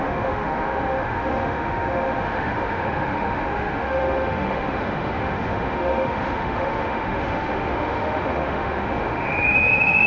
Trainstation, Flughafen, Squaire, Frankfurt am Main, Deutschland - Empty trainstation with some voices
In this recording a man is asking for money: Haben Sie vielleicht an Finanzen, was nur durch den Tag helfen könnte. And later: Alles ein bischen haarig so seit Corona. Na Guten Tag. Begging is forbidden at German train stations. The same guy will later be thrown out of Terminal 1 (also recorded, hear there...)